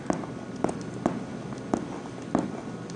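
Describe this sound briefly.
Pen tapping and clicking against an interactive whiteboard while numbers are written on it: about seven sharp taps at uneven intervals over faint room tone.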